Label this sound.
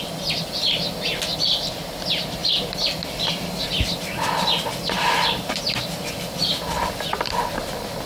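bird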